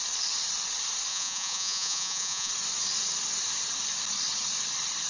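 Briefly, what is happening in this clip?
A steady high-pitched hiss at an even level, with no other sound standing out.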